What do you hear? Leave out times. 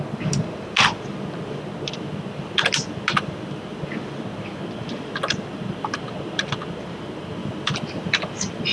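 Typing on a computer keyboard: scattered single keystrokes and short runs with irregular pauses between them.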